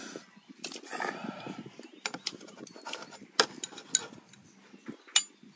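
A steel ladle clinks against an aluminium pot and ceramic bowls as soup is served: several sharp, separate clinks, the loudest about three and a half and five seconds in. Between them come soft slurping and eating noises.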